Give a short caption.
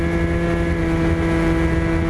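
Electric motor and propeller of a TBS Caipirinha flying wing whining steadily in flight, recorded onboard with wind rumble beneath.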